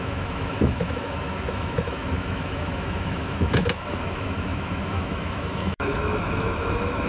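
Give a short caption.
A passenger train running, a steady rumble with a few sharp knocks from the wheels.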